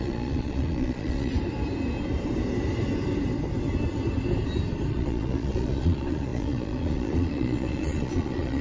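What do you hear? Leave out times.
Double-stack intermodal container well cars rolling past close by: a steady rumble of steel wheels on rail, with a faint wheel squeal held over it.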